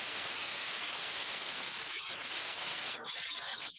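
Steady hiss of static noise across the whole range, with a few brief dropouts about two seconds in and near the end.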